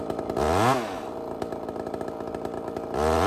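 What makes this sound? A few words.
chainsaw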